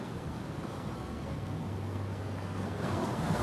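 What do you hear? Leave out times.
Ocean waves breaking on a rocky ledge.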